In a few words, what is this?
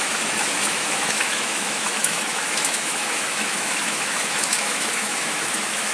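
rain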